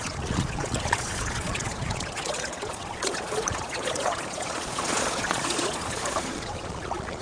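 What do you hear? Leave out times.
River water flowing and trickling.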